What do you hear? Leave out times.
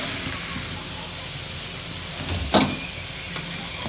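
Bakwan vegetable fritters deep-frying in hot oil: a steady sizzle, with occasional clicks and scrapes of a metal spatula against the pan as the cooked fritters are turned and lifted out.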